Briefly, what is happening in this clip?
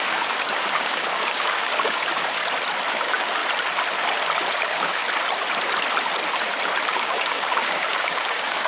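Stream water running in a steady, even rush, mostly a bright hiss with very little deep rumble.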